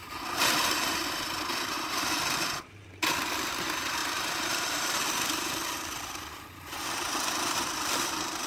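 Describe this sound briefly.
A gouge cuts a spinning bowl blank of glued colored pencils and epoxy on a wood lathe: a continuous scraping cut over the lathe motor's hum.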